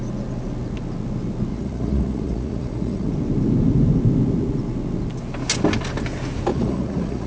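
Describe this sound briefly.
Thunder rumbling low, fading from a loud clap that broke just before.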